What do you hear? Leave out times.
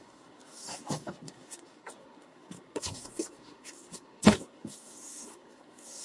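Cardboard boxes being handled: a boxed helmet lifted and moved, with several sharp knocks and thumps of cardboard.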